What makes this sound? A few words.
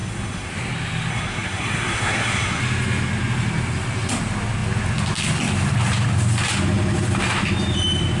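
rumble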